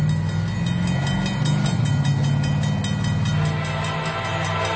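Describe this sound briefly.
Norfolk Southern diesel freight locomotive's air horn sounding a series of long blasts broken by short gaps, the grade-crossing warning pattern, as the train approaches.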